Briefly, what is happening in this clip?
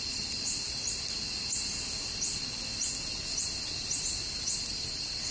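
Night insects.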